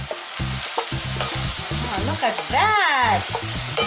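Cubed pork sizzling as it browns in a hot saucepan without oil, its fat rendering out, while a wooden spoon stirs and scrapes it around the pan. Just past the middle comes a short, loud squeak that rises and falls in pitch.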